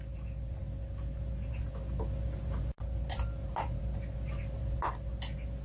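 Chopsticks lightly tapping and clicking against plastic side-dish containers and a bowl while side dishes are served, with two sharper clinks about a second apart near the end. A faint steady hum runs underneath.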